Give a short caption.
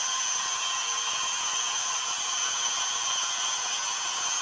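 Steady whirring noise with a thin high whine, unchanging throughout: a small motor or fan running.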